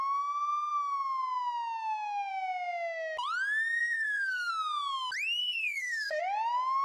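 Police car siren sounding its wail. One slow rise and fall comes first; then, about three seconds in, come quicker wails pitched higher, a sped-up edit of the same siren. Near the end a slower wail starts rising again.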